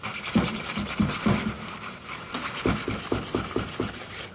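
Paper towel rubbed in a series of uneven strokes over a metal engine cylinder liner, wiping off excess red dye penetrant before the developer goes on.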